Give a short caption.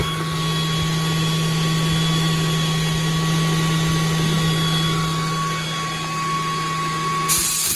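Hatsan Tactair Volt portable PCP compressor pumping with a rapid, even pulse of piston strokes.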